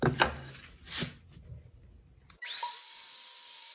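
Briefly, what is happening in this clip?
A few sharp knocks as the wood is set against the fence.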